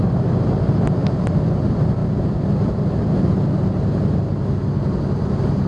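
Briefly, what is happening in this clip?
Floatplane's engine and propeller running steadily through the descent to the lake.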